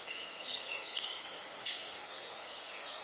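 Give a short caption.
Woodland birds singing together: a busy dawn-chorus-like mix of short high chirps, whistles and trills from several birds, overlapping without a pause.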